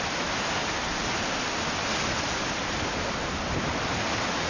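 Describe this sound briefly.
Heavy sea surf breaking and churning against rocks: a steady rush of foaming water with gentle swells in loudness.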